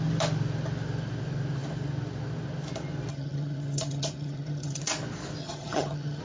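Sharp plastic clicks and crackles from handling a clear plastic box of foil-wrapped chocolates and peeling off its tape and wrapping: a scattered handful of clicks, most of them in the second half, over a steady low hum.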